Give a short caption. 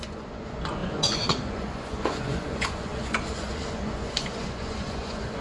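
A person chewing a mouthful of food, with scattered small clicks and taps, over a steady low hum.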